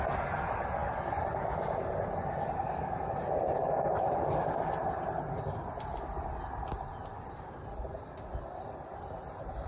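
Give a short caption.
Insects chirping in a steady, evenly repeated rhythm over quiet outdoor background.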